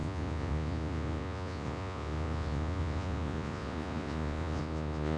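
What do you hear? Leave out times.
A steady low hum over a constant background noise, like a running machine or motor.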